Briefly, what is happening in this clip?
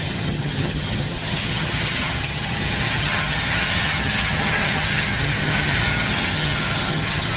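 Silage-harvest machinery, tractor and forage harvester engines, running steadily under load with a constant whine on top.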